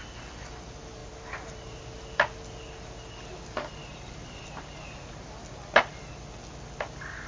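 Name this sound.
knocks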